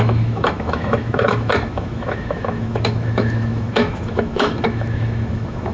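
Irregular light metallic clicks and taps of a hand tool working a stubborn nut loose inside a label printer's sheet-steel chassis. The sharpest clicks come about three and a half seconds in, over a low steady hum.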